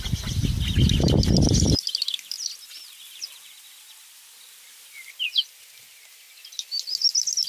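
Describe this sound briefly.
Birds chirping: bursts of short, quickly repeated arched chirps.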